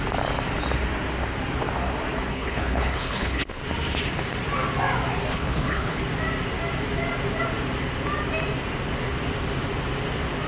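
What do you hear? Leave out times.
A cricket chirping steadily.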